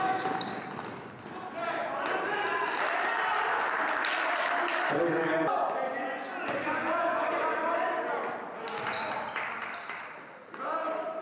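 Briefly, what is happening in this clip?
Live basketball game sound in an echoing gym: players and spectators calling out over one another, a ball bouncing and shoes squeaking on the court.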